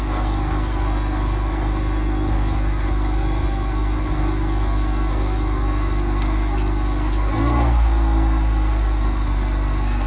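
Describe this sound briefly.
Ford Focus RS Mk3's turbocharged 2.3-litre four-cylinder idling steadily through its twin exhaust tips.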